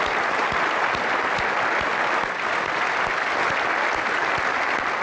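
Audience applauding: steady clapping from many hands, with sharp individual claps standing out.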